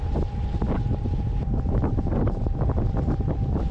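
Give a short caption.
Wind buffeting the microphone in gusts on a sailboat under engine power, over a low engine drone and a thin, steady high whine.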